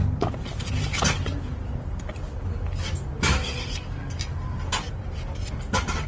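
Eating sounds: scattered sharp clicks and taps as food is pulled apart by hand on a plate and chewed, about six in all, the loudest about three and a half seconds in, over a low steady hum.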